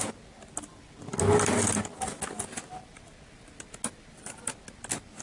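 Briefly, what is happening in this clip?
Small irregular clicks and ticks of metal needles and a hand transfer tool on a Passap knitting machine's needle bed, as stitches are moved by hand to shape a neckline.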